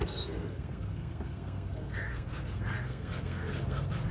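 Hand scrubbing of a tractor's rear wheel rim and tyre during a wash: rhythmic rubbing strokes, about two a second from about halfway through, over a steady low hum.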